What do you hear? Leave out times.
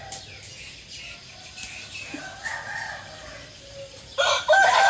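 Roosters crowing.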